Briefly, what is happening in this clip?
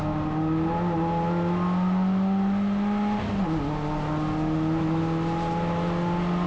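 Dacia Logan Cup race car's engine heard from inside the cabin under hard driving.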